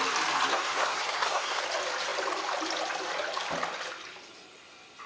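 A toilet flushing, set off by pressing its push-button: a rush of water for about four seconds that then dies down.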